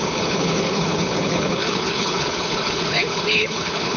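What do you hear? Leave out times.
Steady wind and tyre noise from a road bike coasting downhill, with a few short voice calls and snatches of speech over it.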